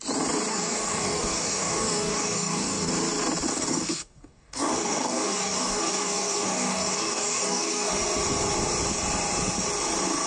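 DeWalt DCD777 20V brushless cordless drill running at its higher speed, grinding a rotary rasp bit into plywood; it stops briefly about three and a half seconds in, then starts again. At this speed the rasp bounces in the wood.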